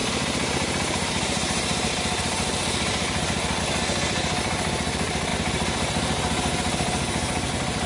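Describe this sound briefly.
Homemade bandsaw mill running steadily as its band blade cuts lengthwise through an old teak log.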